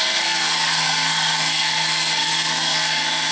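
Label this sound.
masonry saw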